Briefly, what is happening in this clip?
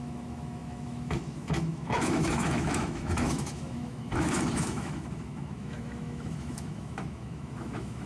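Hidromek 300 tracked excavator's diesel engine running under digging load as the bucket cuts into soil and stones.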